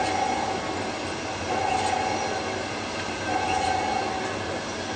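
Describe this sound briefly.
Heavy lathe machining a large steel cylinder sleeve.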